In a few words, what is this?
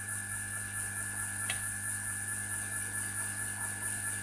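electrical hum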